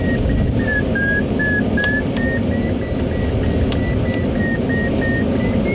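Glider's audio variometer beeping rapidly at a high pitch over steady rushing airflow; the beep tone dips for a moment, then rises in pitch near the end, the vario's sign of stronger lift. A few short clicks of the airframe.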